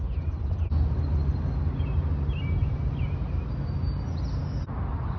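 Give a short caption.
Outdoor ambience: a steady low rumble of wind on the microphone with a few faint bird chirps.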